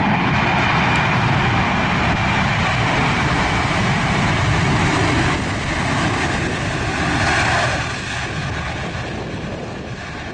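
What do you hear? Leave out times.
Swiss Airbus A321 jet engines running as the airliner rolls out on the runway just after touchdown.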